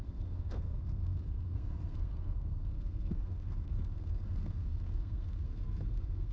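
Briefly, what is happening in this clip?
Car cabin noise while driving on a wet road in the rain: a steady low rumble of tyres and engine, with a few light clicks scattered through it.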